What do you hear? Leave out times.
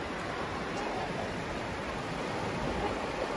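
Small waves and the backwash of seawater washing over a flat, gently sloping sandy beach: a steady, even wash of surf.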